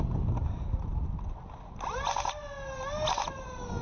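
A siren starts wailing about halfway through, its tone sliding slowly down in pitch. Under it are a low rumble and a few sharp knocks about a second apart.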